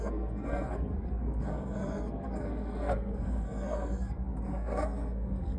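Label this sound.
pencil on wood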